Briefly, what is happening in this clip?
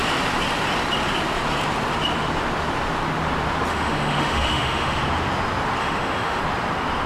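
City street traffic.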